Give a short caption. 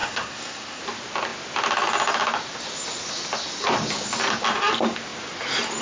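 Leather being hand-stitched: thread drawn through the leather with soft rasps.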